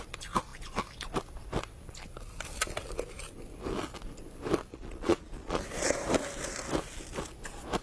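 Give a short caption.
Close-miked biting and chewing of crushed ice coated in matcha powder: a dense, fast run of crackling crunches throughout, with a few louder spells.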